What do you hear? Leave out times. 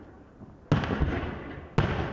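Aerial firework shells bursting.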